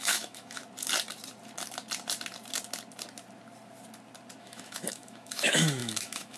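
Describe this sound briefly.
Foil wrapper of a Pokémon card booster pack crinkling and tearing as it is opened by hand, in many irregular short crackles.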